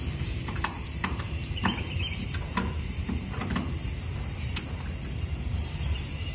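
Scattered light clicks and knocks from hand work on an electricity meter box fixed to a wooden post, over a steady low rumble.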